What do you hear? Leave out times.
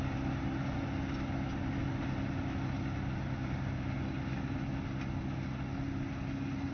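Kubota DC-35 combine harvester's diesel engine running steadily at high speed while harvesting rice.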